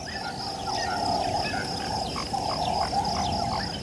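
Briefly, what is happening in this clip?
Bush ambience: insects trilling in a steady, evenly pulsing chorus over a lower steady hum.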